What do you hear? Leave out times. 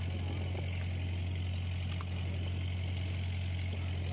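A boat engine running steadily at a constant low drone.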